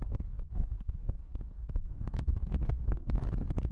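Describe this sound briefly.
Loud, distorted rumble of a road recording, car and wind noise on the microphone, chopped into a rapid stutter of clicks and cuts by looping and slowing.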